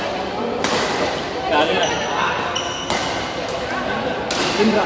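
Badminton rackets striking a shuttlecock in a fast rally, about four sharp hits a second or two apart, echoing in a large hall.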